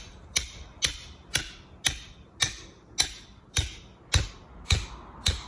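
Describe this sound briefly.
A hammer driving a steel spike (nail) through plastic snap edge paver restraint into the ground.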